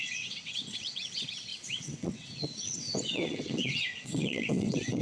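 Several small birds chirping and singing in quick, overlapping phrases, with a low rumbling noise that grows louder over the second half.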